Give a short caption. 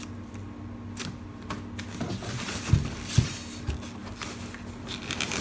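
Packaging being handled: a plastic bag crinkling and cardboard box inserts and flaps being pulled and set down, with scattered knocks and one heavier thump.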